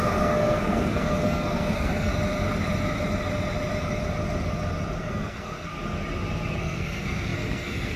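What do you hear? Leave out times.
LDH 45 diesel-hydraulic shunting locomotive running past at low speed, hauling double-deck coaches.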